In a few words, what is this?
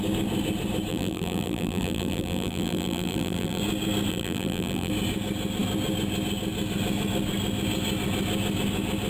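engine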